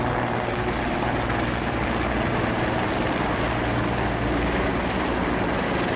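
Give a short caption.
Mil Mi-24 attack helicopter flying past, its rotor and turbines making a loud, steady drone.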